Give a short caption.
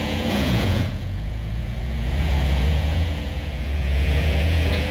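Heavy diesel truck engine running at a steady idle.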